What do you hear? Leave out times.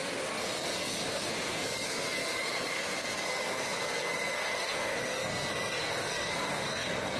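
McDonnell Douglas MD-11F freighter's three jet engines spooling up for takeoff.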